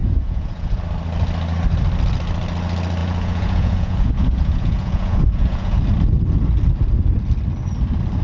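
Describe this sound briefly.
Combines running in standing corn: the engine and threshing machinery of a 1962 Gleaner A combine harvesting corn.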